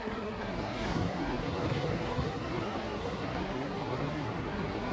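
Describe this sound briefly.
Sea surf breaking and washing over jetty boulders, with wind buffeting the microphone.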